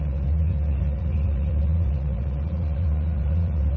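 A steady low hum with a faint, higher steady tone above it, unchanging throughout: background noise on the recording line during a pause in speech.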